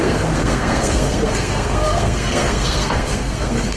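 Shoe footsteps on a hard floor as several people walk past, with a few sharp steps standing out, over low murmuring voices.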